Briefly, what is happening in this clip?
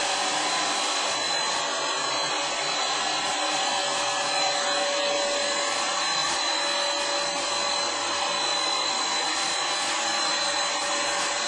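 Handheld electric paint sprayer running steadily while spraying paint onto a cabinet, a blower noise with a steady high whine.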